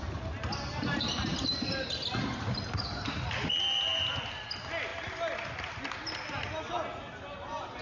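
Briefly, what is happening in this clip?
Basketball game sounds echoing in a gymnasium: the ball bouncing on the hardwood floor, sneakers squeaking, and players and spectators calling out.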